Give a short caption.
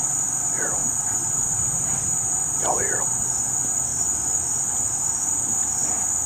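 Night insect chorus holding one continuous high buzz.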